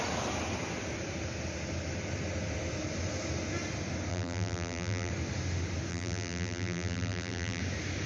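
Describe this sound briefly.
Heavy road traffic driving past close by: trucks and a bus with their engines running and tyres on the road, a steady rumble that swells as vehicles pass.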